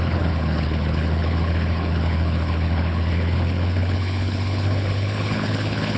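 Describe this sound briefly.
Armoured vehicle's engine running steadily while the vehicle drives, heard from its open top deck.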